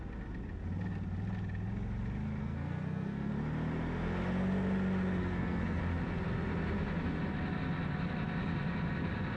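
Can-Am Renegade ATV's V-twin engine pulling away and accelerating, its pitch rising for the first few seconds. It then runs steadily at cruising speed.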